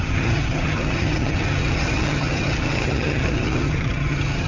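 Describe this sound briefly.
Quad bike (ATV) engine running under varying throttle while riding.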